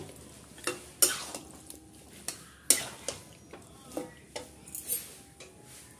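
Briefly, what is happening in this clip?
Metal spatula scraping and clinking against a metal kadai while stirring chicken and potato pieces in a thick masala.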